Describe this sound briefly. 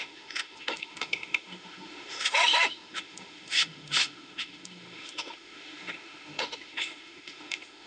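Someone eating instant noodles: scattered clicks and scrapes of a plastic spoon against a ceramic bowl, with wet slurping and chewing.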